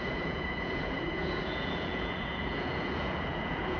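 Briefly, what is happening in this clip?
Linimo HSST maglev train gliding along its elevated guideway: a steady high whine over an even rushing hiss, with no regular wheel clatter.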